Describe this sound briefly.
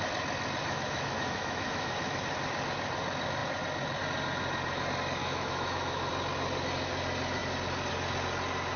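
Case IH Magnum 305 tractor's six-cylinder diesel engine idling steadily.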